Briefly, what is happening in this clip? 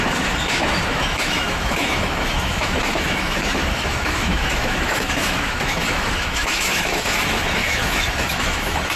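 Passenger coach wheels running on the track: a steady rumble broken by frequent, irregular clicks and clacks as the wheels strike rail joints and pointwork, heard from the open coach doorway.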